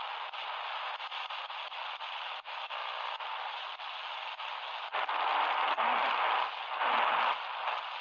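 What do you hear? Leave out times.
Shortwave static and hiss from an XHDATA D-328 portable radio's speaker while it is tuned between stations.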